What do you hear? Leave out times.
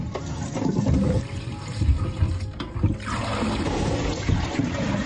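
Tap water running and sloshing in a plastic bowl of soaked sweet potato vermicelli as the noodles are swirled and rinsed, the water splashing out into a stainless steel sink.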